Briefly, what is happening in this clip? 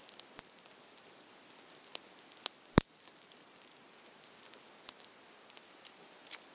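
Small, freshly lit campfire of twigs crackling.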